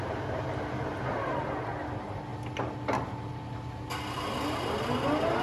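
Nuttall Generation 500 lathe with its motor humming steadily; two metallic clunks come as the headstock speed levers are shifted. About two-thirds of the way through, the spindle is engaged and the geared headstock whines up in pitch as the chuck spins up to speed.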